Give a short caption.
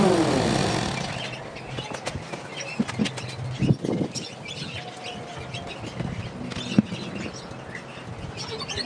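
Small birds chirping steadily, with scattered light knocks and clicks.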